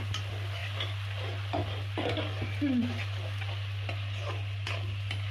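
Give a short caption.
Onion-tomato masala paste sizzling in hot oil in a metal kadhai while a metal spatula stirs it, with frequent short scrapes and clicks of the spatula against the pan. The masala is being fried down (bhuna) before water is added. A steady low hum runs underneath.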